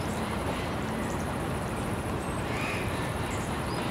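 Glacier-fed mountain river rushing over rocks: a steady, even rush of water, with a few faint high chirps over it.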